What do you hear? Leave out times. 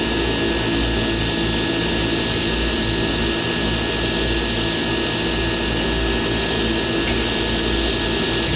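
Multirotor drone's motors and propellers humming steadily, a constant whine of several tones over a low, fluttering rumble.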